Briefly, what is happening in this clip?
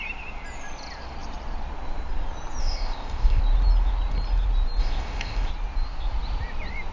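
Small birds chirping, with a few short falling whistles, over a low, uneven rumble.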